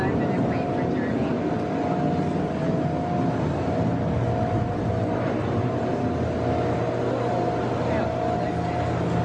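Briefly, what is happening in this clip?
Steady loud din of an indoor boat ride, a constant hum under it, with people talking over it.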